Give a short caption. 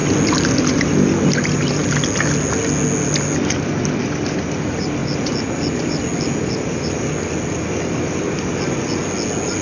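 Steady low motor-like hum under a constant high, thin insect drone of night insects, with a few faint clicks.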